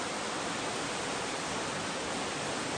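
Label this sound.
waterfall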